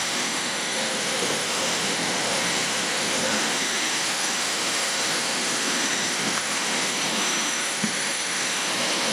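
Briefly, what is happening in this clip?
Dyson V6 Absolute cordless stick vacuum running with its direct drive brush head on a carpet mat: a steady rushing noise with a high whine.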